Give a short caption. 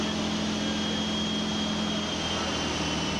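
Turbocharged car engine running in gear on a chassis dynamometer.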